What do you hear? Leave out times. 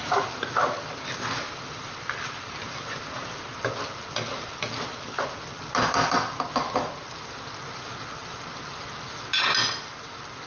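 A spatula stirring and scraping chicken livers in a non-stick wok over a steady sizzle of coconut-milk sauce reducing down.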